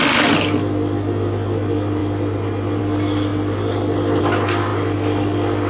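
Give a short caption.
Industrial sewing machine running with a steady motor hum while seams are stitched.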